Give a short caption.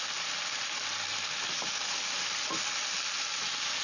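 Diced vegetables sizzling in a frying pan as two wooden spatulas stir and toss them, with a steady hiss and scattered sharp knocks of wood on the pan.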